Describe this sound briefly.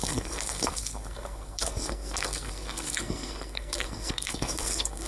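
Close-miked eating sounds of a man eating rice and egg curry by hand: wet chewing, lip smacking and crunching.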